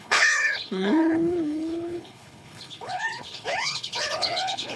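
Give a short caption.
Young puppies whining with short, high-pitched cries.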